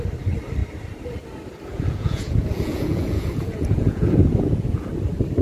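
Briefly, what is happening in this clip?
Strong wind buffeting a phone's microphone.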